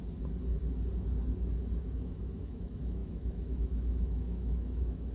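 Steady low background rumble with no clear events.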